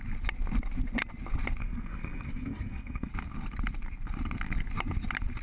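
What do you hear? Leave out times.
Mountain bike rolling fast down a rough dirt singletrack, heard through a GoPro mounted on the rider: a steady low rumble of tyres and wind buffeting, with frequent sharp clicks and rattles from the bike jolting over roots and bumps.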